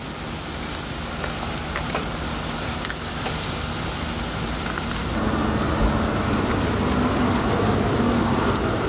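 Porterhouse steak sizzling on a small grill grate over a chimney of hot lump charcoal, with fat crackling as it drips into the coals and flares up. A few light clicks as the steak is turned over at the start, and the sizzle grows louder about five and a half seconds in.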